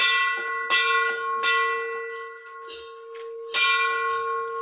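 Hanging temple bells struck in quick succession, about four strokes in the first two seconds and one more strong stroke a little before the end, with a steady ringing hum carrying on between strokes.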